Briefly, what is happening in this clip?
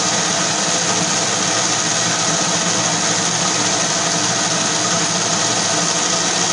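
Lionel 1065 toy train locomotive's electric motor and gears running steadily at constant speed, an even mechanical whir. The armature and brush plates have just been cleaned with spray cleaner, and the motor is being left to run so it picks up speed.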